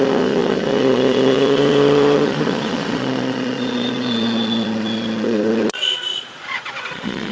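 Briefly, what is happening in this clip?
Benelli TNT 600i inline-four engine through a loud aftermarket Ixil exhaust, cruising with a steady note that drops in pitch as the bike slows.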